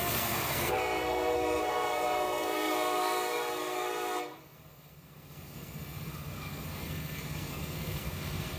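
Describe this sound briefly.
Norfolk Southern freight train led by two EMD SD70ACe diesel locomotives passing close by: engine rumble.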